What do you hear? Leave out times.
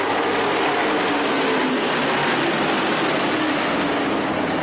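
Engines of a pack of stock-truck dirt-track race cars running at speed around the oval, a loud, steady blend of many engines.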